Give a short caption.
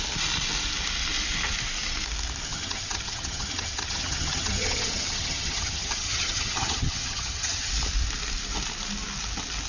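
Chicken drumsticks and sausages sizzling steadily on the grate of a gas barbecue, with occasional small pops of fat.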